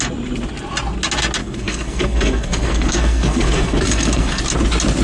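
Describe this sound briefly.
Children's ride-on car driving over a rutted dirt track and grass, its body rattling and jolting over the bumps, with wind rumbling on the microphone.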